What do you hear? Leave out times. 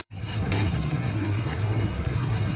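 Mixed-vegetable curry bubbling and sizzling in a steel kadai on a gas stove, with a metal spatula clicking and scraping against the pan now and then.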